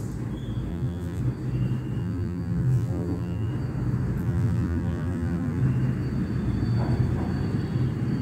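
Steady low background rumble and hum, with a few faint, short high tones, most of them near the end.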